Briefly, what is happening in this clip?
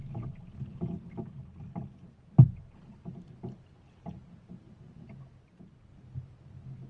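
Kayak paddling on calm water: paddle blades dipping and splashing, with water slapping against the plastic hull of a Pelican kayak.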